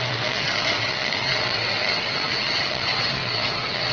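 HO-scale model freight train rolling along the track: a steady whir of small metal wheels on rails, with a low hum that stops about half a second in.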